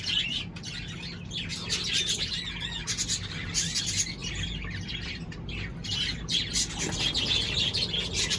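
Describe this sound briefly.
A flock of caged birds, cockatiels among them, chattering and chirping continuously in a dense, overlapping din that swells and dips.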